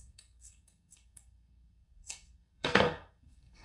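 Scissors making a quick run of small snips through the fabric end of a stuffed sock. Near the end comes a single louder knock.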